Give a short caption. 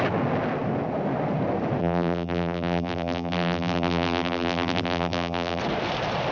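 Thunderstorm on a film soundtrack: heavy steady rain with four loud thunder crashes.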